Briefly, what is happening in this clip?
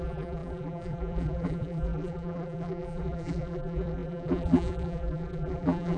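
JR E231 series 800-subseries commuter train running, heard inside the passenger car: a steady rumble of the wheels on the track with a faint steady hum.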